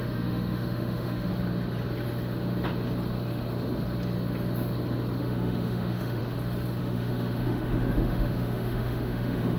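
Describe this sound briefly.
Steady low hum of aquarium pumps over a faint wash of noise, with a few brief knocks.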